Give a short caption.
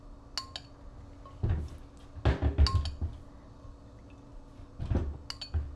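A metal spoon clinking and scraping against a small ceramic bowl while vegetable oil is spooned into a non-stick skillet: scattered light clinks.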